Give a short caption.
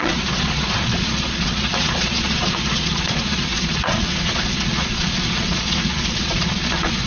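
Cheddar-stuffed brats sizzling steadily on a Blackstone E-Series electric griddle, with sharp clicks of tongs against the griddle top as the split sausages are turned.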